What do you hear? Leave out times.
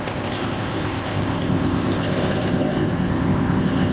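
Car driving in city traffic.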